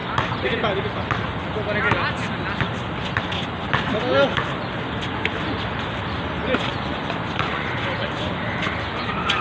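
Basketball bouncing on an outdoor hard court: a run of sharp, irregularly spaced bounces as it is dribbled and passed, with players' distant shouts between them.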